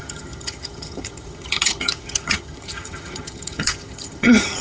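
Small crackles and clicks of a boiled freshwater prawn's shell being peeled apart by hand, with chewing, over a faint steady hum. A short, louder low sound comes about four and a half seconds in.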